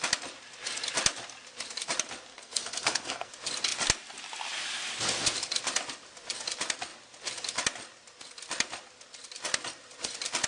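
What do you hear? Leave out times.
Sheet-metal stamping press cycling a progressive deep-drawing die for pen and pencil cases. Sharp metallic strokes come in a quick, even rhythm, each with a clinking ring.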